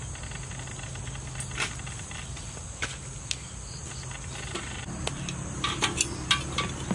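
Hands squeezing and mixing instant ramen noodles with minced pork in a metal bowl: scattered soft crackles and clicks, coming more often near the end. A steady high insect drone runs underneath.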